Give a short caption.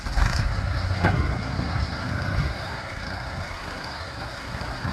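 John Deere 310K backhoe loader's four-cylinder diesel engine running and revving up and down as the machine moves and raises its loader. A high whine climbs and falls with each rev.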